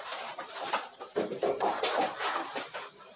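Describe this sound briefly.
Wooden table being carried and handled: irregular knocks, bumps and scrapes of pine boards, with shuffling steps.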